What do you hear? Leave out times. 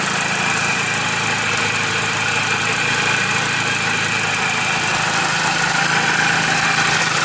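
Mini Cooper engine idling steadily.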